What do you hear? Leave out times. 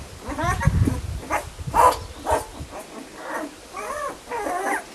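Newborn puppy squealing and whimpering.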